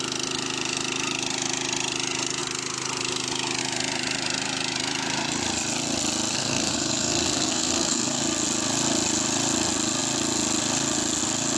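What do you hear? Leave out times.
Tiger GT800 mini power tiller's 208 cc single-cylinder four-stroke engine running steadily under load as its rotary tines churn soil.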